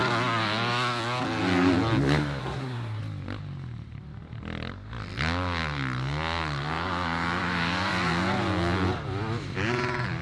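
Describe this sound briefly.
Motocross bikes riding a sand track, their engines revving up and down hard through corners and shifts. Several bikes pass in turn, getting louder and fading again, with short dips between passes.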